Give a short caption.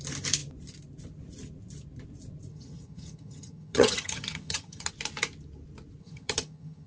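A fork pricking raw chicken breasts on a plastic cutting board.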